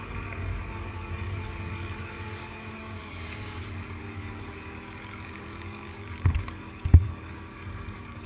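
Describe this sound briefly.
Quad bike engine running as it is ridden cross-country, its pitch rising and falling with the throttle.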